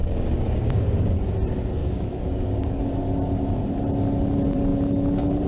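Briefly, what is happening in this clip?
2009 Mustang GT's 4.6-litre V8, heard from inside the cabin while it is driven hard on a race track, with road and tyre noise.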